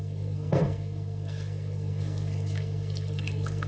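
A water jug set down on a stone counter with a single sharp knock about a second in, then faint small splashes as a hand stirs flattened rice (poha) soaking in water in a plastic bowl, over a steady low hum.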